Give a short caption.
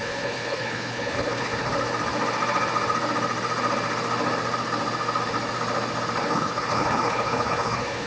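Machine spindle running an insert boring bar as it cuts inside a small steam-engine cylinder bore, re-boring it to remove taper: a steady mechanical hum, with a higher whine from the cut that comes and goes.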